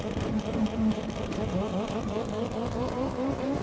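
Toyota MR2 drag car accelerating hard away down the drag strip, its engine note climbing again and again as it runs up through the gears.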